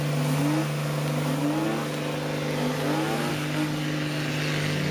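BMW E34 5 Series engine held at high revs in a burnout, the rear tyres spinning on the spot and smoking. The engine note stays steady, with short upward sweeps in pitch about once a second.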